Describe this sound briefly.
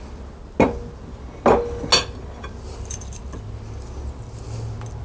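Heavy glass mixing bowl clinking and knocking as the last of a thick filling is scraped from it and the bowl is moved and set down on a wooden counter: about eight sharp, separate knocks, a few with a short glassy ring.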